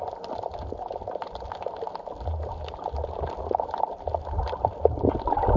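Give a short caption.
Muffled underwater water noise picked up by a camera during snorkeling: a continuous crackly bubbling and sloshing with dull low thumps.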